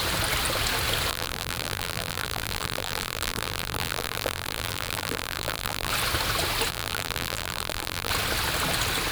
Zhonggua Rd., Puli Township, 南投縣 - Small brook
Small brook
Binaural recordings
Sony PCM D100+ Soundman OKM II